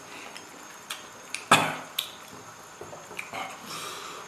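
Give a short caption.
A person eating hot pot, slurping and chewing, with wooden chopsticks clicking against a stainless steel bowl.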